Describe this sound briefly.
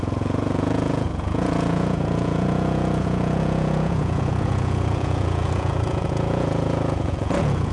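Dirt bike engine revving up and falling back again and again as the rider works the throttle along a rough bush track.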